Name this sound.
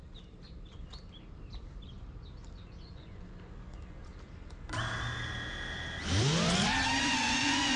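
drone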